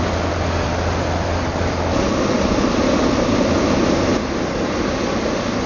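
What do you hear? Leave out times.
Hot-air balloon propane burner firing: a steady, loud rushing roar with a low hum under it.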